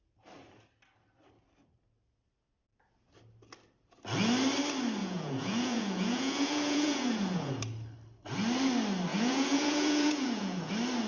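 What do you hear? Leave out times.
Restored electric blender motor switched on and off over and over from its push-button selector, with no jar fitted.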